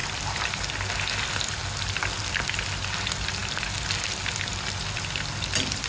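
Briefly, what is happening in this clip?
Lotus root and plant-based meat patties shallow-frying in hot oil in a non-stick pan: a steady crackling sizzle full of fine pops.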